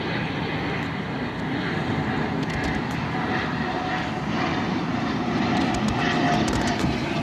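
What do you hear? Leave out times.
Pilatus PC-24 business jet's twin turbofan engines on approach: a steady rushing jet noise that slowly grows louder.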